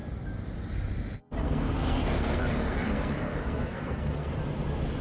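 Road traffic going by on a roadside: a steady rumble of engines and tyres, louder from about one and a half seconds in.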